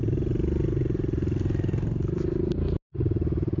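Pit bike engine running at a fairly steady throttle while being ridden along a dirt track. The sound cuts out for an instant about three seconds in, then carries on.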